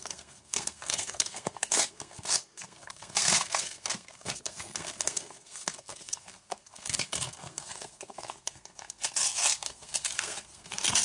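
Wrapping being opened by hand: paper crinkling and rustling in irregular bursts, with some tearing.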